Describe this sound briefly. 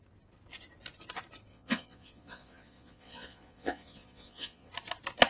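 Paper plates and a cardboard tube being handled.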